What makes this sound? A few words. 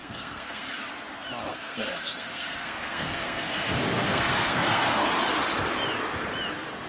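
bird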